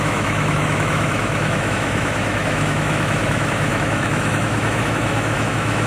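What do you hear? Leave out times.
Tractor diesel engines idling steadily: a Kirloskar-engined Mahindra 575 and a Sonalika 60, hitched together but not yet pulling.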